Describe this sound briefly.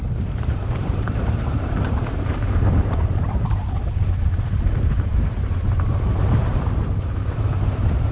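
Honda Transalp XL600V's V-twin engine running steadily under way, with wind noise on the microphone.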